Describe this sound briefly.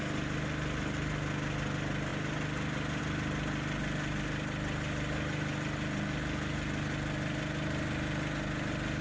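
An engine running steadily at a constant idle, with an even hum that holds throughout.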